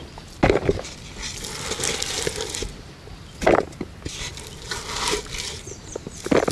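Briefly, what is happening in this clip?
Boiled peas being portioned out into groundbait by hand.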